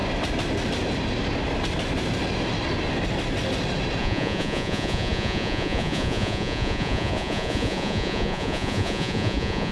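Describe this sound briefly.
Open-top freight cars rolling past close by: a loud, steady rumble of steel wheels on the rails, with a regular clickety-clack as the wheels cross rail joints.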